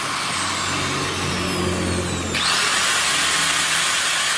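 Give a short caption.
Makita 9553 angle grinder, newly rewound with a new armature and stator, switched on and running at speed.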